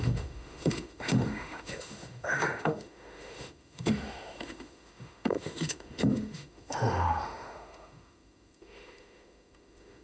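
Irregular knocks, taps and scraping on old wooden subfloor boards as they are handled and searched. About half a dozen sharp knocks, the loudest about a second in, then it falls almost quiet near the end.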